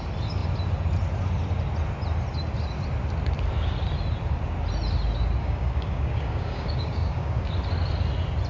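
Outdoor ambience: a steady low rumble on the microphone, with faint, scattered bird chirps now and then.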